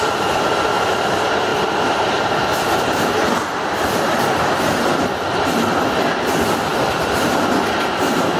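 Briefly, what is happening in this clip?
Automatic motor-oil bottle filling and capping line running, its conveyor carrying plastic bottles along: a steady mechanical rattle with a constant whining tone and scattered clicks.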